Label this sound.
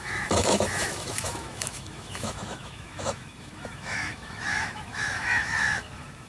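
air rifle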